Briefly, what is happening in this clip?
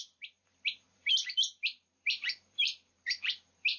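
Caged quail calling over and over.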